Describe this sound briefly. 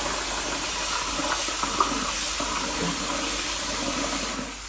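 Kitchen tap running water into a sink while rice is rinsed.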